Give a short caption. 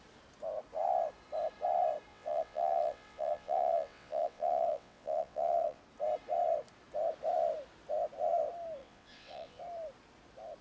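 Spotted dove (cu gáy) giving its excited 'gù' cooing.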